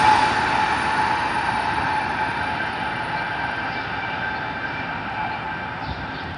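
Amtrak Northeast Regional passenger train receding after passing at speed, its rolling noise on the rails fading steadily away. A high ringing tone dies out within the first second.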